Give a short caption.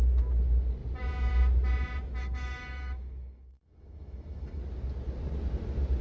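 Vehicle horns honking: a quick run of short toots.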